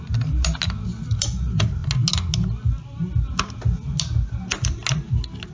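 Irregular small metallic clicks and taps of a tool levering a spacer out of the valvetrain of a BMW N52 straight-six under its removed valve cover, over a low rumble.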